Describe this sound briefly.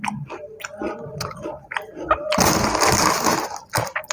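A person crunching and chewing crisp fried snacks, with about five loud spells of a foil snack bag crinkling as it is handled.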